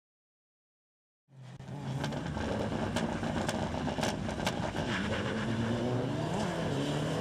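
Silence for about two seconds, then a Mitsubishi Lancer Evolution rally car's turbocharged four-cylinder engine revving loudly, its pitch wavering up and down in short blips, with several sharp cracks in between.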